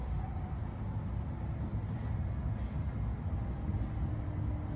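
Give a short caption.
TriMet MAX light-rail car running along the track, heard from inside the car: a steady low rumble.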